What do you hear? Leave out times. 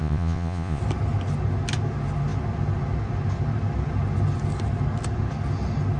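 Upper Deck Artifacts hockey cards being handled and shuffled from hand to hand, giving scattered light clicks and rustles, over a steady low hum from a running motor or appliance in the room.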